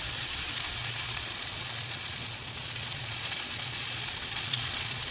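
Vegetable skewers sizzling steadily on the hot cast iron grate of a charcoal grill, cooking fast over the coals, with a low hum underneath.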